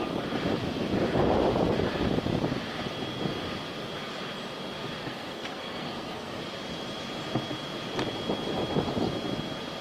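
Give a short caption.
Outdoor ambience at a factory: a steady thin high-pitched whine over a background hum.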